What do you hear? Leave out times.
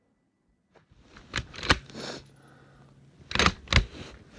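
Bolt-action precision rifle being cycled between shots.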